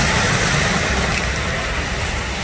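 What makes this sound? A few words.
sea waves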